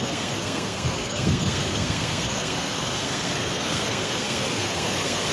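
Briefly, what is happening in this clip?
Sea surf breaking and washing in foam over a rocky shore.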